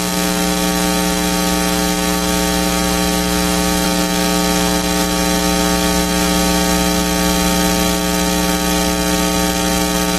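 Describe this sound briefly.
Steady electrical mains hum and hiss on the audio track, a buzz with many evenly spaced overtones and no other sound.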